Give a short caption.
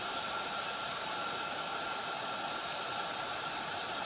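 Lockheed Martin F-22 Raptor's twin F119 afterburning turbofans during a low display pass: a steady jet rush with high whining tones.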